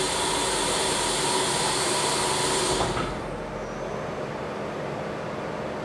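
Miyano ANX-42SYY CNC turning centre running through its machining cycle on stainless steel: steady machine noise with a high hiss that cuts off about two and a half seconds in, leaving a lower, steady running sound.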